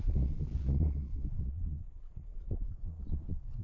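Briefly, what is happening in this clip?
Wind buffeting the microphone in irregular gusts, with rustling and small knocks as a young German shepherd puppy moves about on a raised mesh dog cot.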